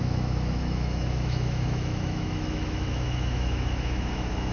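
Steady low rumble of city traffic, with no distinct single event.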